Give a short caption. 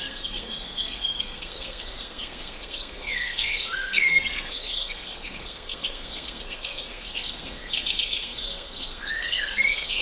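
Several birds singing and chirping at once, with many quick high notes throughout.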